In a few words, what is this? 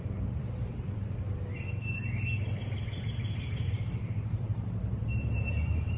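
songbirds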